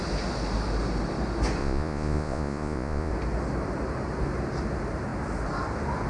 Soundscapes > Urban
081 SANTACLARA TUNNEL TRAFFIC CLAPS 1
claps, tunnel